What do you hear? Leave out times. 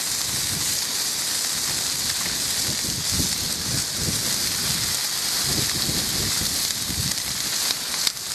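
Bacon strips sizzling on a preheated Weber 7542 cast iron griddle on a gas grill: a steady crackling hiss that starts as the first strip goes down and holds as more strips are laid on.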